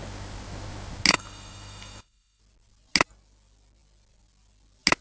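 Three computer mouse clicks about two seconds apart, each a sharp tick with a smaller tick right after it.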